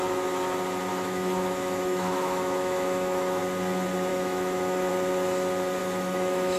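Crospon EndoFLIP console humming steadily, a low hum with several steady tones, while its syringe pump withdraws saline from the catheter balloon and pumps it back in during the pre-use checkout.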